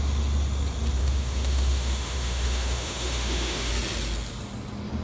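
N gauge model electric train running along the track and passing close by: a hissing whir of its motor and wheels that swells as it comes near, then drops away suddenly about four seconds in.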